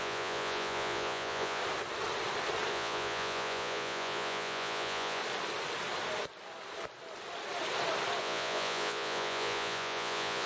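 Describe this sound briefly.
Whitewater rapids and water pouring over a weir, a loud, steady rushing.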